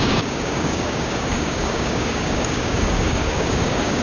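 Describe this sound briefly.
Rushing white water from a dam spillway outflow, a steady noisy rush.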